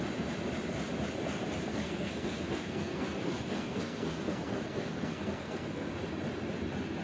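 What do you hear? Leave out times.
A freight train's covered hopper cars rolling past, their steel wheels rumbling steadily and clacking over the rail joints.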